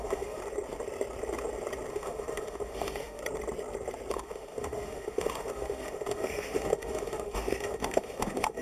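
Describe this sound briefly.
Mountain bike rolling over a dirt trail, its frame noise carried straight through a handlebar camera mount.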